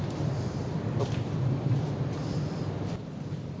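Steady low drone of machinery on a yacht transporter ship under way, with a faint click about a second in.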